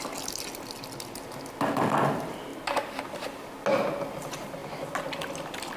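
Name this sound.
pouring liquid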